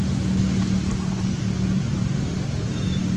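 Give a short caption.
Steady low motor hum with an even drone that holds without change.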